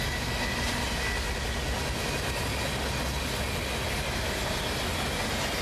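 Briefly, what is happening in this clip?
Freight cars of a long CSX train rolling past at close range: a steady wheel-on-rail rumble and clatter.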